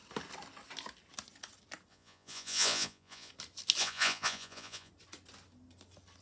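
A paper sticker packet being torn open by hand and crinkled, the loudest tear about three seconds in, followed by a run of crackles as the stickers inside are handled.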